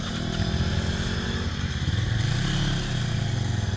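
Supermoto motorcycle engines running at a standstill, a low steady note whose revs rise and fall slightly.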